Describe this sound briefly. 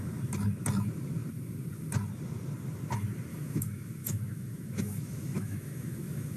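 Scattered single clicks of a computer mouse, about fifteen in all and spaced irregularly, over a steady low background rumble.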